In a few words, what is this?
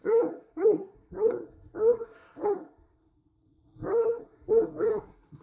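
dog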